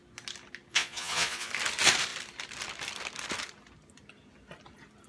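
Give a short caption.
Clear plastic Ziploc storage bag crinkling and rustling in repeated bursts as it is handled and raw pork steaks are packed into it.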